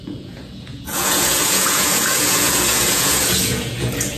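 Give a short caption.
Sink tap running with a safety razor rinsed under the stream.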